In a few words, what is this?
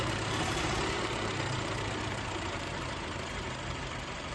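car engine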